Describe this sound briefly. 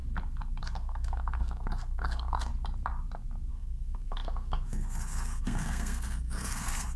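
Paint roller spreading contact cement adhesive onto drywall: a scraping, rolling noise in repeated back-and-forth strokes, with short pauses between stretches.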